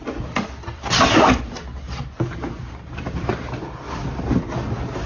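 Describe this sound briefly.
Cardboard shipping box being opened by hand: flaps scraping and rustling.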